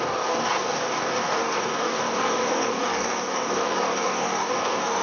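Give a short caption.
Vertical milling machine running.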